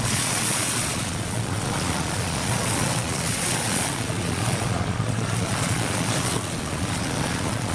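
Wind buffeting the microphone over small lake waves lapping in the shallows, with a steady low hum of motorboats out on the lake.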